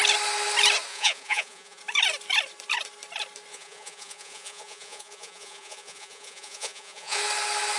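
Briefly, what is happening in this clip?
Industrial steam iron letting out steam in six blasts of hiss with a steady hum. They start and stop abruptly.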